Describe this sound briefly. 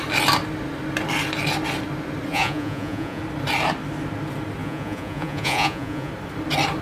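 A metal spoon stirring thick ogbono soup in a stainless-steel saucepan, clinking and scraping against the pot many times over a low steady hum.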